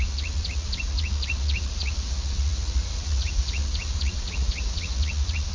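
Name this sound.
bird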